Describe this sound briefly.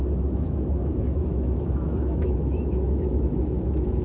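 Airliner engine and cabin noise heard from inside the cabin as the plane moves on the ground: a loud, steady low rumble.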